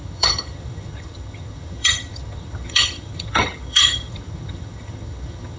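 A metal spoon clinking against a dish as chopped tomatoes are spooned out, five sharp clinks spread over a few seconds, the last the loudest.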